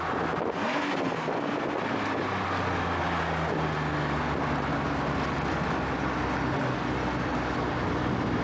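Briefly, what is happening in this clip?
Engine of a 1971 Nissan Skyline 2000GT fitted with a 3.2-litre engine, running steadily while the car is driven, heard from inside the cabin along with road and wind noise. Its pitch shifts a few times as the revs change.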